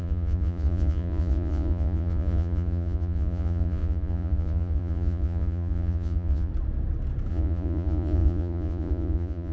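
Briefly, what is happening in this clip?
Scania Caetano Levante 2 coach on the move, heard from inside: a steady low rumble of engine and road noise.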